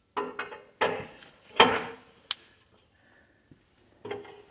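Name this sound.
metal tools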